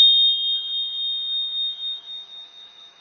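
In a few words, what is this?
chime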